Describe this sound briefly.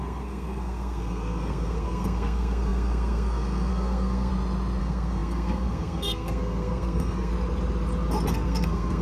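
Diesel engines of a JCB tracked excavator and a JCB 3DX backhoe loader running under work, a steady low drone with occasional metallic clanks, in several short clips cut together.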